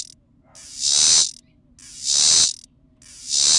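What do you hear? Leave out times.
Male Robinson's cicada (Tibicen robinsonianus) singing.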